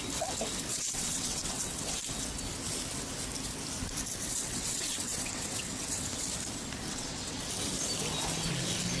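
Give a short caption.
Puppies' paws rustling through dry fallen leaves and grass: a soft patter of leaf rustle.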